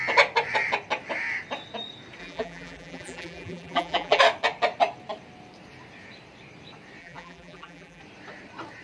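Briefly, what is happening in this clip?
Domestic chickens clucking as they feed.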